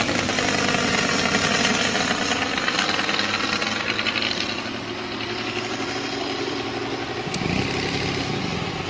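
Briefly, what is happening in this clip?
Five-cylinder 420cc Valach VM R5-420 radial engine of a half-scale RC Klemm Kl 25 running in flight as the plane makes a pass.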